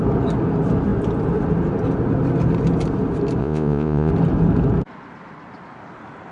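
A moving car's engine and road noise, a loud steady low rumble with a few faint clicks. About four and a half seconds in it cuts off abruptly, leaving a much quieter steady background hiss.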